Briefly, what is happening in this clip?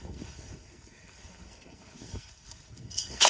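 A horse's muzzle mouthing and rubbing against the phone, giving a muffled rumbling rub on the microphone.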